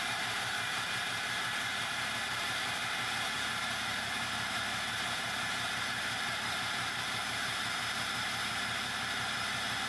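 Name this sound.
diesel engine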